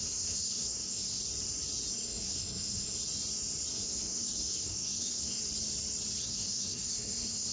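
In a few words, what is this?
insects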